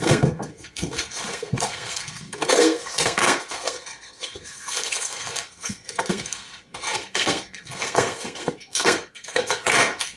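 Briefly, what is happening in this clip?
A cardboard shipping box being pulled apart and its flaps and inserts torn away: irregular rustling, scraping and knocks, with ceramic baking dishes knocking and clinking inside as they are freed.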